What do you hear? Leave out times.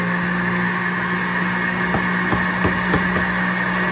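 Electric centrifugal juicer's motor running at speed while juicing oranges.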